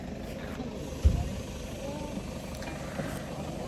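Steady low outdoor rumble with faint voices in the background, and a single low thump just over a second in.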